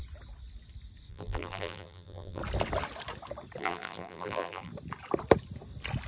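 Scattered knocks and clicks of rod-and-reel handling in a canoe while a hooked crappie is played on a spinning rod, over a low steady rumble; the loudest is a sharp click about five seconds in.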